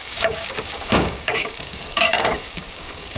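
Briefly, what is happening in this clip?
A knife chopping green onions on a wooden cutting board and a spatula stirring egg fried rice in a frying pan.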